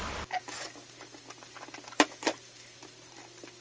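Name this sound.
hand tool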